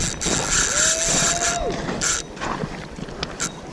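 Fishing reel's drag clicking and buzzing in several spurts as a hooked steelhead pulls line off the reel.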